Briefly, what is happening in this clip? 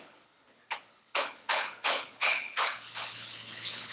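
Hammer blows on steel formwork shoring.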